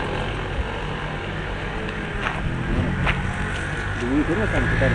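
Low steady hum of a standing passenger train under background voices, with a few short clicks; the hum gets louder near the end.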